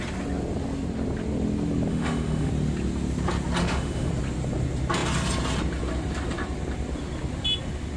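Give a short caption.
Hyundai wheeled mini excavator's diesel engine running while it digs, its note rising and falling under load, with several sharp knocks from the bucket working the soil.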